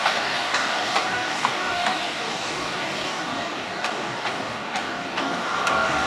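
JR Freight Class EF210 electric locomotive running light, its wheels clicking over rail joints about twice a second over a steady running rumble. Steady high-pitched tones join about five and a half seconds in.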